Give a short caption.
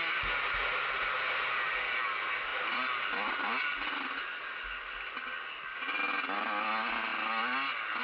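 Dirt bike engine under way, revving up and down repeatedly as the throttle opens and closes.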